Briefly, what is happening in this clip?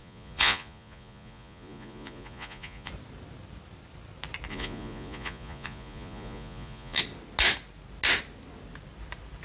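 Claw hammer tapping on a steel socket to press a drill chuck's retaining collet down over the split nut: sharp metallic taps in short groups of two to five, with faint clicks of metal parts being handled between them.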